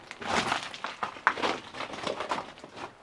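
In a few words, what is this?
footsteps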